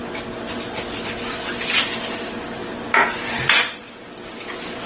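Kitchen knife cutting through a beef brisket on a wooden cutting board, with two sharp knocks on the board about half a second apart a little past halfway. A faint steady hum runs underneath.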